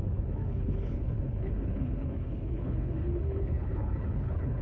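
Steady low rumble of a Scania bus's engine and tyres heard from inside the cabin while cruising at speed.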